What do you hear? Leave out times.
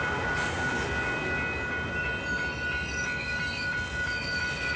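Amtrak Superliner passenger cars rolling past on jointed track, a steady rumble and clatter of wheels on rail that slowly fades as the last car goes by.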